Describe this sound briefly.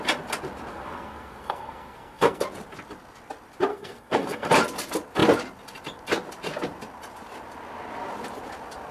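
Irregular metal clanks and knocks, some in quick clusters, as the cooking section of a gas barbecue is pried and worked loose from its stand.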